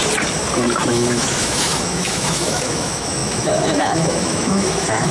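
A steady, high-pitched drone of insects, with faint human voices talking now and then and a few small clicks.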